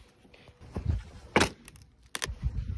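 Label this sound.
wood breaking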